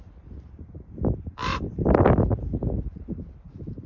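Ravens calling: a short series of croaking caws, the loudest about two seconds in.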